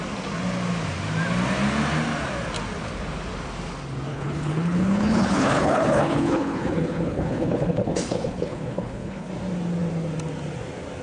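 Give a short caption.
Supercar engines revving and accelerating away, the pitch climbing, dropping at each gear change and climbing again.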